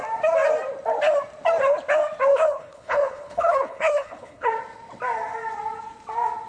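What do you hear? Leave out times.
A pack of 15-inch beagles baying in full cry as they run a scent trail: a rapid, overlapping chorus of short bays from several hounds.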